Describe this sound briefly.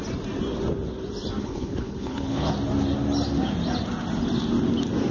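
Street traffic noise of motor vehicle engines under a steady low rumble of wind on a moving microphone, with people's voices around.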